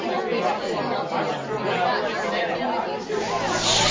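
Several voices talking over one another, a jumble of speech snippets. A rising whoosh swells up near the end.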